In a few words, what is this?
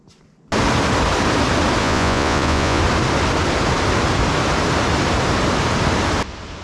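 stream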